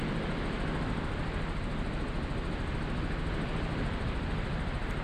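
Robinson R44 Raven II helicopter in cruise flight, heard inside the cockpit: a steady drone of engine and main rotor with a low hum under it.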